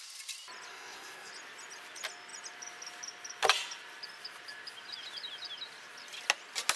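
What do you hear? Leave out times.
Hand saw cutting through PVC pipe: repeated bursts of sawing strokes with short pauses between them.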